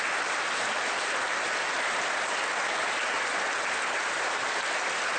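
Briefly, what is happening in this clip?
Large theatre audience applauding, a dense, steady clapping that holds at one level throughout.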